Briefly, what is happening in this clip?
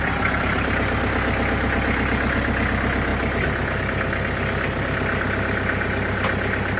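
Compact tractor engine running steadily.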